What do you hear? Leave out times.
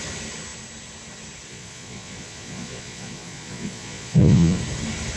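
Hair dryer blowing steadily: a hiss of rushing air with a faint high whine.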